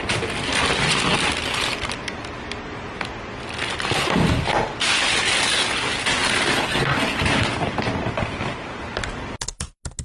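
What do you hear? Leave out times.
Tissue paper crinkling and rustling as a pair of sneakers is handled and lifted from a packed shoebox.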